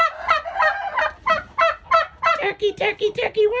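Domestic turkeys calling in a quick run of short, repeated calls, about four a second, with lower, drawn-out notes near the end.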